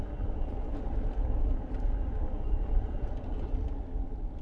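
Electric bike riding along a paved trail: a steady rumble of tyres on pavement and wind buffeting the microphone, with a faint steady hum over it.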